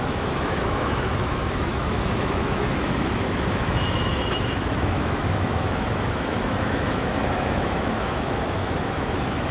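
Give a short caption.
Steady street traffic noise.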